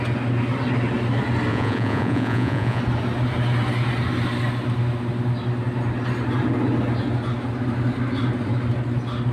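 Tosunra MK9600 power amplifier powered up on the bench for testing after repair: a steady low hum with an even rushing noise over it.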